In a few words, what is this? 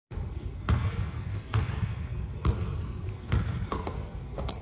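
basketball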